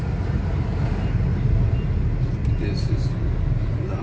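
Steady low rumble of a car driving in city traffic, heard from inside the cabin.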